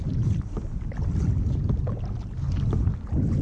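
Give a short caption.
Kayak paddle strokes: the blade dipping in and pulling through the water with splashes and drips, and water washing along the hull.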